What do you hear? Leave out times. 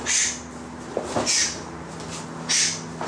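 A martial artist's sharp hissing exhalations, one short burst with each block and punch, about nine in all at an uneven pace, over a faint steady hum.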